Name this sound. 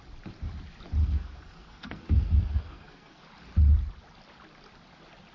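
wind noise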